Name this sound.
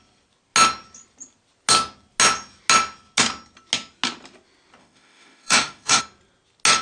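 hammer on anvil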